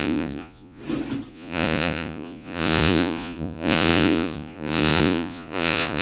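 Curd being churned into buttermilk by hand, the churning staff pulled back and forth in the pot with a rhythmic swishing stroke about once a second.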